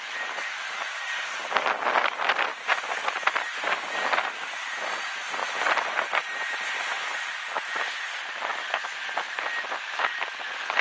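Airbus A320-family airliner's jet engines running as it touches down and rolls out along the runway: a steady jet noise with a faint high whine and frequent sharp crackles throughout.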